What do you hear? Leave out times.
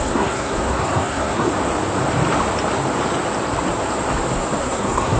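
Steady high-pitched insect drone from the forest.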